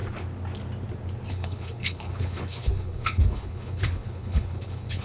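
Footsteps and a few light knocks from a person getting up and walking away, scattered irregularly over a steady low hum.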